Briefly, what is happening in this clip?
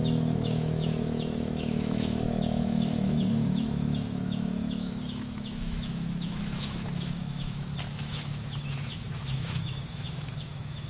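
Forest insects chirring steadily in several high, layered tones.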